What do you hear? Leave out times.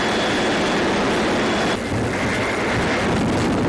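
Steady, loud drone of a ship's engine mixed with wind noise on the microphone.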